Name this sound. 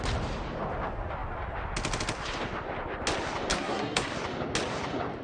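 gunfire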